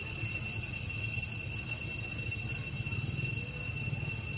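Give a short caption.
Steady, high-pitched drone of insects, the kind of unbroken buzz that cicadas make, over a low rumble.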